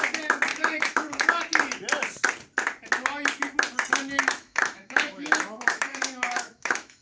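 A quick, uneven run of sharp claps from a group, with a raised voice calling out over them.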